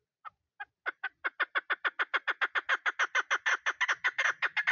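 Female chukar partridge calling: a run of short clucking notes that starts slow and sparse, speeds up to about six a second while growing louder, then stops abruptly near the end.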